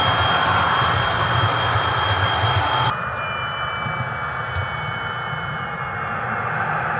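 Model InterCity 125 HST power car's DCC sound decoder playing a simulated diesel engine sound from the loco's speaker as it runs, a steady hiss with a high steady whistle. About two and a half seconds in it drops sharply in level, leaving a softer, slightly falling whine.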